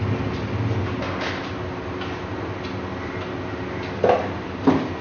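Steady workshop hum with small handling clicks, then two sharp knocks about half a second apart near the end, as tools and parts are handled.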